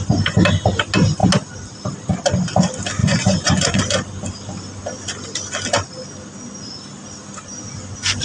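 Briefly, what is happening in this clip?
Scattered metal clicks, clinks and knocks as a scooter shock absorber's lower eye is pushed and worked against its mounting bracket to line up the bolt hole, with a socket ratchet and bolt being handled.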